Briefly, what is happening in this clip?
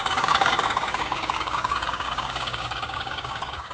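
Sound-fitted OO gauge model diesel locomotive, its decoder playing a diesel engine running through the model's small speaker.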